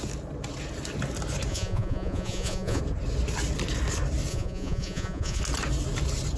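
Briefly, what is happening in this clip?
Paper labels and envelopes being handled.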